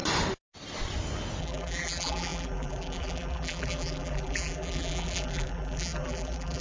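Outdoor ambience with a steady low rumble and scattered faint bird chirps. Near the start the sound drops out completely for a moment, and a sudden loud thump follows at about one second.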